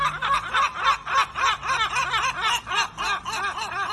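Two gulls calling together in their long call: a fast, unbroken run of loud yelping notes, about five a second, overlapping.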